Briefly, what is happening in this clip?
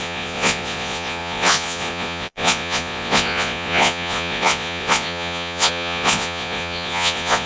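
A knife blade chopping into the husk of a young green coconut: about a dozen sharp cuts at an uneven pace.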